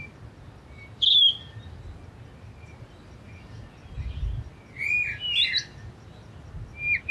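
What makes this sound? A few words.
bird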